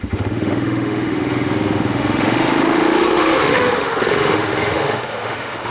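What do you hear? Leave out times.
ATV engine idling with an even putter.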